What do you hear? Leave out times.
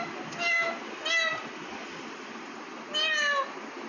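Alexandrine parakeet imitating a cat's mew: five short mews in quick succession.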